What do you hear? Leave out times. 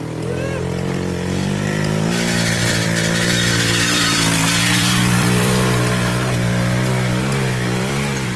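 Small single-cylinder monkey-bike engine approaching up a rocky gravel track.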